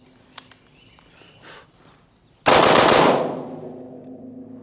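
A single rifle shot from an AR-15-style rifle with a ZRODelta Cowl Induction Brake muzzle brake, going off about halfway through and echoing as it fades over about a second. A faint click comes shortly before it.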